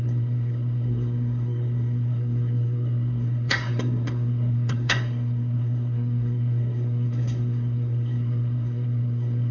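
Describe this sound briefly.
Steady low hum of a commercial kitchen motor.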